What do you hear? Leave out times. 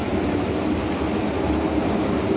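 Inside an MTR M-Train car.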